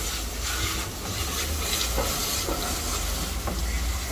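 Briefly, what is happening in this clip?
Hand-held spray nozzle of a self-service dog-wash tub running soapy water onto a wet dog's coat: a steady hiss of spray, with a low steady rumble underneath.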